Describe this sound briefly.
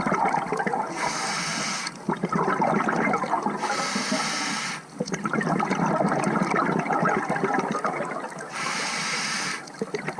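Scuba diver breathing through a regulator: a short hiss on each inhale.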